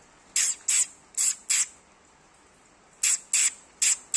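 A person making short hissing "pss-pss" sounds to call a kitten, in two quick runs of four.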